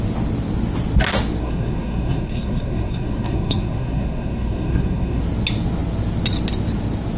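Fat spitting in a stainless steel frying pan as a paper-wrapped stuffed chicken breast cooks: a few sharp, scattered pops over a faint background. The loudest pop comes about a second in.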